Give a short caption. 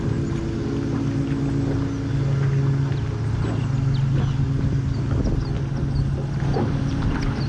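Jon boat's small motor running steadily with an even hum, with a few light clicks and knocks scattered through.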